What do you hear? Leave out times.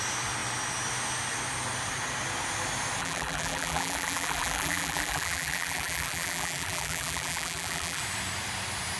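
Lycoming T55-L-714A turboshaft engine of a land-speed streamliner starting up. Its whine rises steadily in pitch as it spools up.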